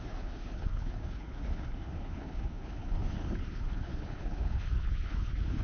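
Wind buffeting the microphone, a fluctuating low rumble over a steady rushing noise.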